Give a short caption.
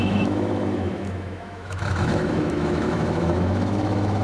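Turbocharged 3.2-litre V6 of an Acura NSX running, its engine note rising and falling as the car pulls away.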